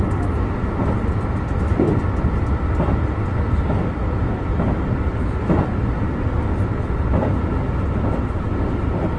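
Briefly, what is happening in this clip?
Keikyu New 1000 series (1800 subseries) electric train running, heard from inside the front car: a steady rumble of wheels on track with a faint steady motor whine and occasional light clicks from the rails.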